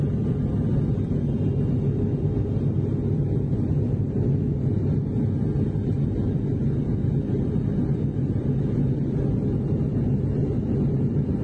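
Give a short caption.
Steady cabin drone of an airliner in flight, engine and airflow noise heard from a window seat, deep and unchanging throughout.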